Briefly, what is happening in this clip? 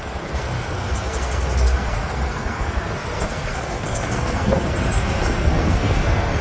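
A vehicle driving slowly through town streets: engine and road noise, with an uneven low rumble of wind on the microphone.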